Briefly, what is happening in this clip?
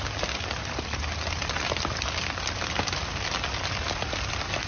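Steady rain falling on leaves and a tarp, dotted with scattered sharp drip ticks.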